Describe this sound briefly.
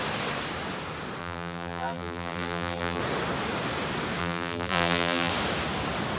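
Sea waves washing onto the shore, with wind on the microphone.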